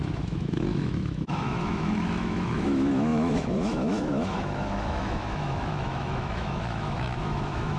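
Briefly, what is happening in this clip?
Motorcycle engine running under way, its pitch rising and falling again and again as it revs up and eases off.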